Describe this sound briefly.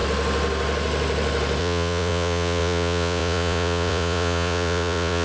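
Oliver 1850 tractor's six-cylinder diesel engine running steadily.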